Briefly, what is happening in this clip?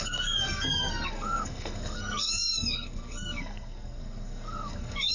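A litter of newborn kittens, eyes still closed, mewing over and over in thin, high calls that each rise and fall in pitch, several crying at once. They are hungry kittens crying to be fed.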